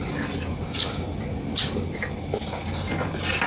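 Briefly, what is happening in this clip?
Two children eating with their hands: faint chewing and lip smacks, heard as many small irregular clicks.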